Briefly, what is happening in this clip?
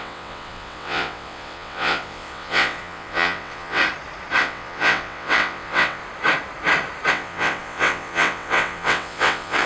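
PKP Class Ol49 two-cylinder steam locomotive working hard and picking up speed.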